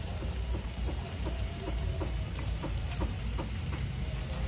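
Shrimp sizzling in a frying pan on a gas burner: a steady hiss broken by frequent small pops and crackles.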